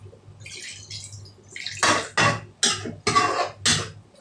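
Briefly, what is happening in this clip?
Metal ladle clinking and scraping against a frying pan of simmering coconut curry, in a run of sharp knocks.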